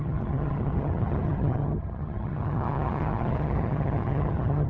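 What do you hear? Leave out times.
Loud road and wind rumble inside a moving car's cabin.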